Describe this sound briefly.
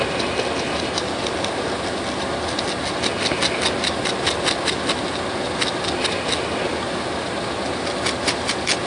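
Plastic fine-tooth comb scratching a dandruff-flaked scalp between braids, right at the microphone.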